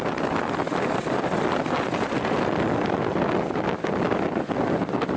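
A steady rush of wind on the microphone of a camera riding on a moving motorcycle, mixed with motorcycle engine and road noise.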